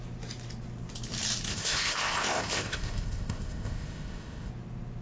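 Foil trading-card pack wrapper crinkling in the hands, a burst of about a second starting about one and a half seconds in, with light handling clicks around it.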